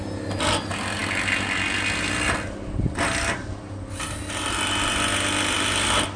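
A power tool running in three bursts, a short one in the middle and a longer one of about two seconds near the end, over a steady low hum.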